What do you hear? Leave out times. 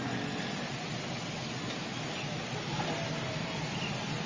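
Small Honda motorcycle engine running in heavy rain, a bike that has begun cutting out after getting wet. After a cut, motorbike engines run in the rain as bikes ride through floodwater, with scattered sharp taps later on.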